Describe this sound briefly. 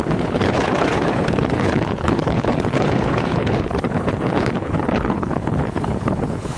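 Heavy wind buffeting on the microphone from a vehicle moving at highway speed, mixed with steady road and traffic noise.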